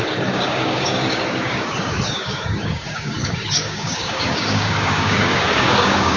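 Birds chirping now and then over a steady background noise with a low hum.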